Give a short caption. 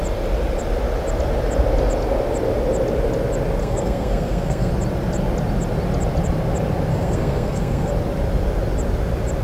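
Steady hum and low rumble around a parked Boeing 787 airliner at the gate, with a faint, fast, high ticking over it.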